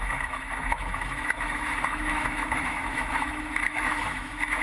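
Laser sailing dinghy planing downwind, its hull and bow wave rushing and splashing through choppy water, with wind rumbling on the boat-mounted microphone and a faint steady hum underneath. The sound cuts off suddenly near the end.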